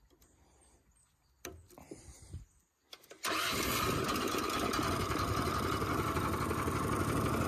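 Small air-cooled engine of a Beavertail mud motor starting: it catches suddenly about three and a half seconds in, then runs steadily.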